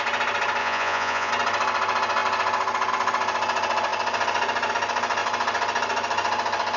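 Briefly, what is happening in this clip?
Scroll saw running steadily, its reciprocating blade cutting through a thin copper sheet fixed to a wooden backing board.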